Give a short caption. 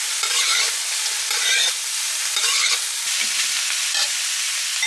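Shredded cabbage, carrot and green pepper sizzling in hot oil in a metal wok.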